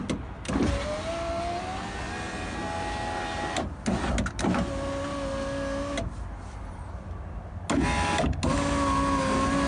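2009 Renault Clio's electric window motor driving the newly refitted door glass in several runs, each a steady whine. Clicks and knocks mark each start and stop, and there is a short pause a little after halfway.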